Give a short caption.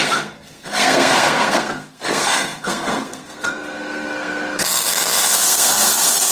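Steel square-tube parts clanking and scraping as they are handled and laid on a steel welding table.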